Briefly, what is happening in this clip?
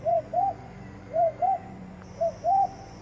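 Doves cooing.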